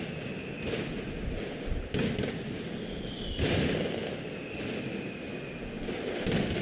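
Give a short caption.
Mascletà firecrackers going off in a dense, continuous barrage.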